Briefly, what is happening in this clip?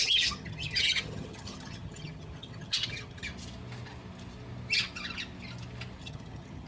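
A flock of budgerigars chattering and squawking: short, sharp calls come irregularly throughout, some louder and closer than others.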